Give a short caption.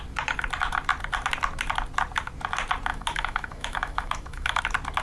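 Continuous typing on a YMDK Wings aluminium Arisu-layout custom mechanical keyboard with an integrated plate, lubed H1 linear switches (Krytox 205g0, Deskeys films) and GMK Umbra keycaps. It makes a dense stream of keystroke clacks.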